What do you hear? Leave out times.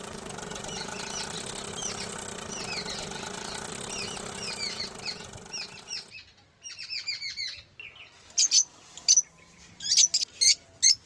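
Tractor engine running steadily and loudly.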